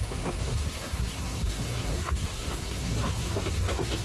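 Domestic chickens clucking while they peck at feed, many short scattered clucks from several birds, with a few dull low thumps.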